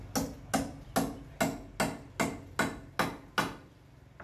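Hammer blows on timber in a steady rhythm of about two and a half strikes a second, stopping about three and a half seconds in, as a wooden scaffolding pole is fixed in place.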